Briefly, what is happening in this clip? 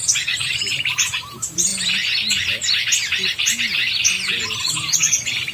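Many small birds chirping and twittering without a break, a dense high chatter with louder single chirps scattered through it.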